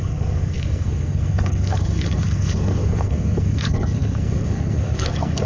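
Steady low rumble in a sit-on-top kayak on the water, with scattered light clicks and knocks of fishing gear and the plastic hull as the angler shifts while fighting a hooked bass.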